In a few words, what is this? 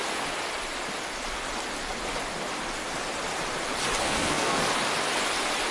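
nature ambience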